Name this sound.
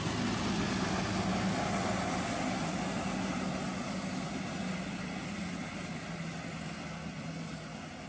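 bus engine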